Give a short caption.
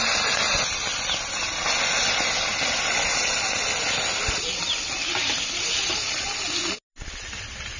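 Hot oil sizzling as small fish fry in a metal wok.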